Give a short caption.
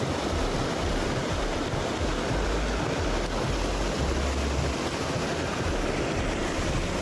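Loud, steady rushing noise with no distinct events.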